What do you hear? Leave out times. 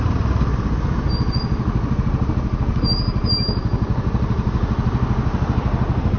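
Honda Navi scooter's small single-cylinder engine running under way.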